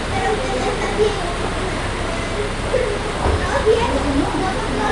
Fontibón, Bogotá, Colombia - About to rain
11 May 2013, ~17:00